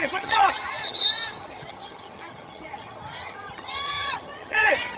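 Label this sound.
shouting voices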